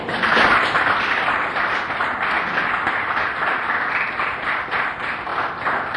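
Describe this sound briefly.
Audience applauding.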